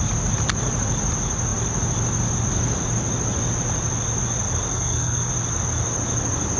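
Insects droning in one steady high-pitched note over a steady low rumble, with a faint click about half a second in.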